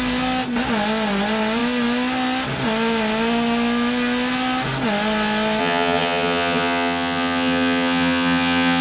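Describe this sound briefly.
Race car engine heard from inside the cabin, accelerating hard down a drag strip with its pitch climbing and dipping briefly at each gear change.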